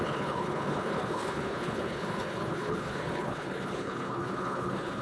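Farm tractor engine running steadily under load while pulling a bedder through the soil.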